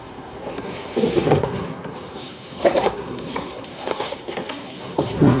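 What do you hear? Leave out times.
Handling noises at a workbench: a few separate knocks and clatters as cables and small parts are moved.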